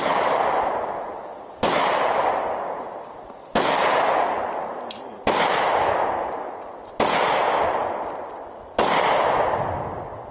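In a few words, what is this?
pistol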